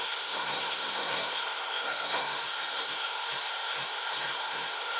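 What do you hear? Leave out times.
Electric hand mixer running on high, its beaters whipping chocolate frosting in a glass bowl: a steady motor whine at one even pitch.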